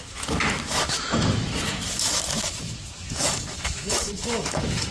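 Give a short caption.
Irregular sharp clicks and knocks, about a dozen.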